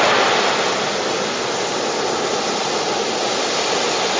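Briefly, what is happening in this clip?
Sea waves breaking, the surf swelling and fading several times as each wave comes in and washes back.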